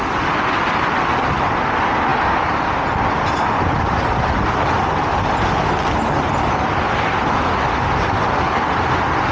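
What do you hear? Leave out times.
Steady noise of heavy road vehicles running.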